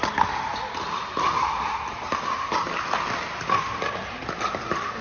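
Pickleball paddles hitting a plastic ball in a doubles rally: a run of sharp pops at irregular intervals, over steady background noise.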